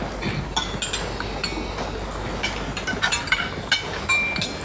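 Cutlery clinking against plates and glasses at a dinner table: scattered light clinks and taps, some with a brief ring.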